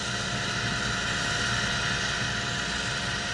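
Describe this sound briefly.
John Deere 7230R tractor's diesel engine running steadily under load, pulling a Väderstad seed drill through the soil while drilling peas.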